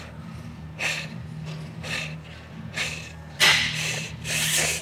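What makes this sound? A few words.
breathing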